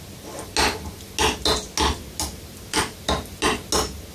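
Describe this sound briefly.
Metal spoon clinking against a small glass bowl while stirring yogurt into mint sauce.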